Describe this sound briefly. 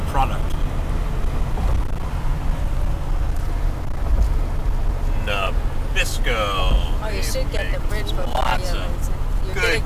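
Steady low road and engine rumble inside a car's cabin at highway speed.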